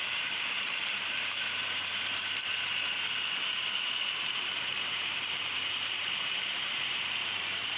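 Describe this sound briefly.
Steady drone of running machinery, with a high whine over a low hum and no breaks.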